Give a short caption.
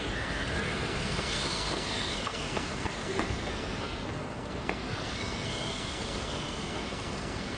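1:10 scale HSP Flying Fish RC drift car's electric motor whining up and down in pitch as it accelerates and slows while drifting, over a steady hiss.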